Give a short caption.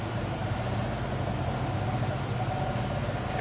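Crickets chirping steadily in a continuous high drone, with a low steady hum underneath.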